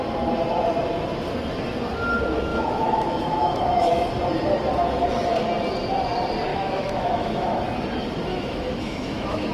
Cl., Medellín, Antioquia, Colombia - Estación metro San Antonio
Información Geoespacial
(latitud: 6.247298, longitud: -75.569717)
Estación San Antonio
Descripción
Sonido Tónico: Bulla de gente hablando
Señal Sonora: Llegada del metro
Micrófono dinámico (celular)
Altura: 1,60 cm
Duración: 2:50
Luis Miguel Henao
Daniel Zuluaga
5 November 2021